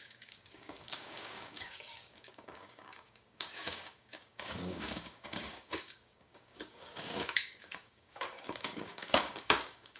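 Utility knife cutting the packing tape on a cardboard box, with irregular scraping and rustling of the cardboard and a few sharp ticks.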